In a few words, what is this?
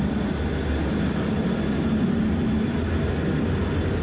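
jet engine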